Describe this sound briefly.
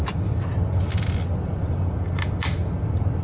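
Scattered small metal clicks and taps as a small screwdriver backs out the screws of a metal battery cover and the screws are handled and set down, with a couple of brief scrapes. A steady low hum runs underneath.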